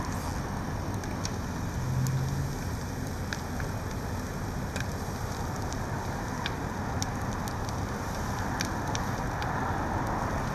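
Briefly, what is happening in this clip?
Vehicle fire burning: a steady rush of flames with scattered crackles and pops.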